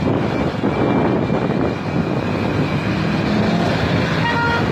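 Traffic noise heard from a moving motorcycle: engine running with road and wind noise, and a short horn toot near the end.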